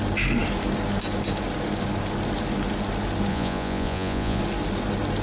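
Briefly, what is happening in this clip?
Sugar syrup boiling fast in a small stainless-steel saucepan, crackling steadily with quick bubbles: the stage near 107 °C, short of the 121 °C wanted for Italian meringue.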